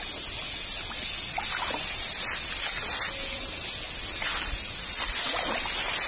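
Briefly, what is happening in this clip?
High-pitched insect chorus humming steadily and swelling into louder pulses several times, with a few faint brief rustles.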